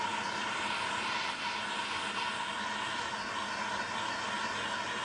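MAPP gas hand torch burning steadily with a constant rushing noise, its flame held on a crucible of molten sterling silver to keep the metal molten and heat the pouring tip before the pour.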